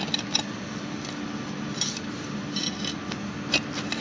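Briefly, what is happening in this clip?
Shovel blade scraping and cutting into soil and grass turf while digging a hole.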